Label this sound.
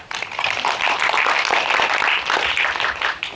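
applause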